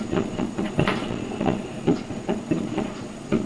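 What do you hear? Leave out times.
Fireworks going off all around: many irregular sharp bangs and cracks, some louder than others, over a steady hiss.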